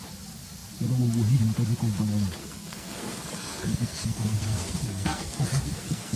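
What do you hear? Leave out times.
Men talking quietly in low voices, in short stretches with pauses between.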